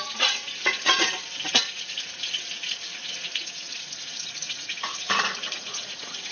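Wagyu beef sizzling on a griddle pan, a steady frying hiss. Several sharp clicks come in the first two seconds, and a short louder sound about five seconds in.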